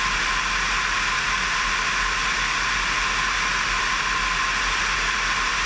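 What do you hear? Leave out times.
Steady rush of airflow and engine drone from a light aircraft in cruising flight, heard through a camera mounted out on the wing, so wind noise on the microphone dominates. It holds the same level with no change.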